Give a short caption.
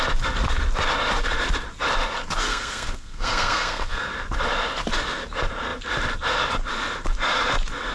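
A runner's heavy breathing, panting hard, over a steady rhythm of footfalls on the trail.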